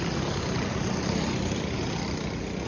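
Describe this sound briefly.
Engines of several caged champ racing karts running laps on a paved oval, a continuous mixed drone.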